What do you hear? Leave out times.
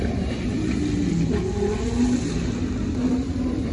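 Segway Ninebot GoKart Pro electric go-kart driving on wet pavement, its whine rising and falling in pitch as it speeds up and slows, over a steady hiss.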